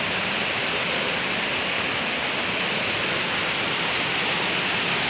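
Mountain stream rushing over boulders: a steady, even rush of water.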